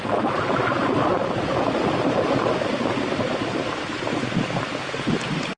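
Wind buffeting the microphone, a rough rushing and rumbling noise that cuts off suddenly near the end.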